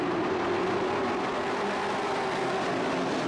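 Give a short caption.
Engines of a pack of pickup-bodied race trucks running together at speed around the oval, a loud, steady, overlapping drone.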